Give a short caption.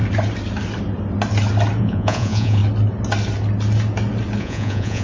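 Milk with chopped kiwi and dates being mixed by hand in a stainless steel pot: liquid swishing, with frequent clinks and knocks against the metal.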